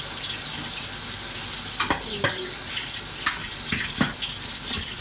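A kitchen tap runs steadily into a steel sink while a pot is rinsed under it. A handful of sharp knocks, from the pot being handled against the sink, come from about two seconds in.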